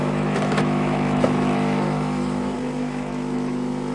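Philips LatteGo EP5443 espresso machine running, its water pump buzzing in a steady hum, easing a little after about three seconds.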